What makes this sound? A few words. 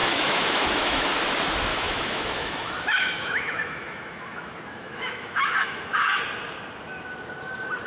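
river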